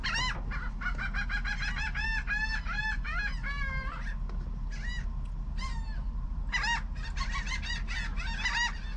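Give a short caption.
A flock of gulls calling over one another.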